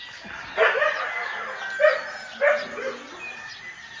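A dog barking a few times, starting about a second in, with two barks close together near the middle, over faint bird chirping.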